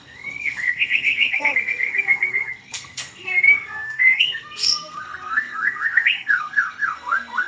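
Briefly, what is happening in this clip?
White-rumped shama calling: fast runs of short chirping notes.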